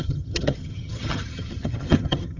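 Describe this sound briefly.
Irregular knocks, clicks and rattles of gear being handled in a bass boat, over a steady low hum.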